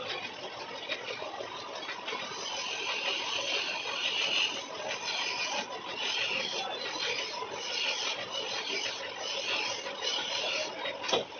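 Hand file rasping against a steel workpiece spinning in a lathe, in a series of strokes from about two and a half seconds in, over the lathe's steady running. A sharp click near the end.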